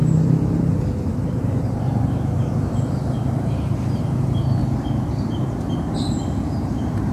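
Outdoor ambience: a steady low rumble, with faint, short, high bird chirps repeating through the middle and a sharper chirp near the end.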